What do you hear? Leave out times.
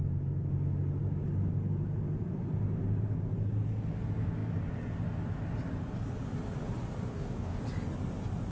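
Minibus engine running and road traffic heard from inside the bus: a steady low engine hum that changes pitch a few times.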